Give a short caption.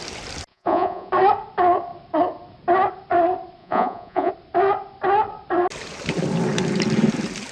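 Water sloshing and splashing that cuts off abruptly.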